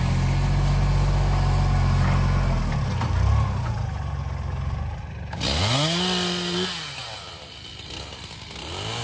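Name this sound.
chainsaw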